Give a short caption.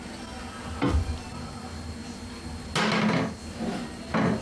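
Pots and pans clattering and cabinet doors knocking as a baby rummages in a low kitchen cabinet: irregular knocks and clinks, a few of them ringing briefly.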